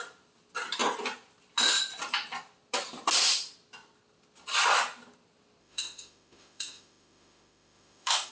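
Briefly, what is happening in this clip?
Hand tools and metal parts being handled during car repair work: a dozen or so separate sharp clicks and clinks at irregular intervals, with silence between them.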